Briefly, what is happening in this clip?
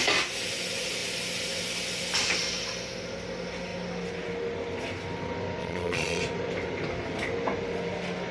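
Steady hum of a Long Island Rail Road M7 railcar, heard from inside its restroom.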